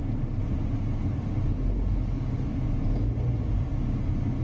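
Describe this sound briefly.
Steady low road and engine rumble heard inside the cabin of a moving car.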